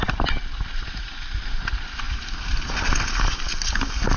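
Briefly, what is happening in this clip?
Mountain bike riding fast down a rough gravel trail: a steady rumble of tyres on loose stones, with frequent irregular knocks and rattles as the bike hits bumps and roots.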